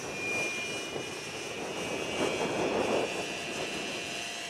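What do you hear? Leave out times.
Align T-Rex 760 electric RC helicopter in flight: a steady motor and rotor whine.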